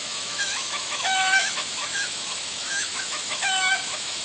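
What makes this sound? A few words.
bird, river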